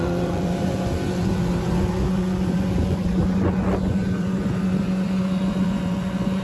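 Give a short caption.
Outboard motor running at a steady speed on a moving boat, with wind on the microphone.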